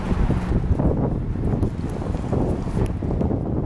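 Wind buffeting the camera's microphone, an uneven low rumbling noise.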